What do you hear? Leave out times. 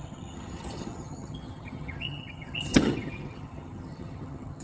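Honor guard's boots striking stone steps in unison during a slow ceremonial march.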